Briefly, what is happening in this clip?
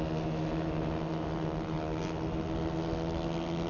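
Racing motorcycle engine at high revs, heard onboard with wind rush.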